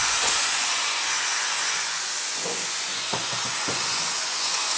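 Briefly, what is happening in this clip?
Angle grinder cleaning up the edges of plasma-cut steel plate: a steady hiss of the disc on the metal over the motor's low hum.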